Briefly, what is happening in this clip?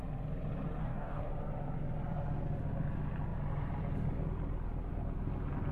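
Multirotor drone's propellers and motors humming steadily.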